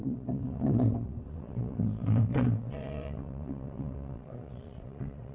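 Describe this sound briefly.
JR West commuter train heard from just behind the driver's cab.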